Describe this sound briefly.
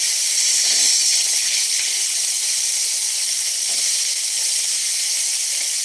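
Green beans, garlic and mint frying in olive oil in a nonstick pan over high heat: a steady, hissing sizzle while they are stirred with a silicone spatula.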